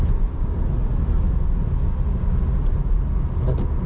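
Steady road noise heard from inside a moving car: a loud low rumble of engine and tyres with a hiss from the tyres running on a wet road.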